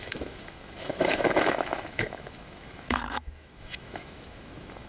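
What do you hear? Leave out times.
Rustling and scattered clicks and knocks of someone moving through clutter in the dark.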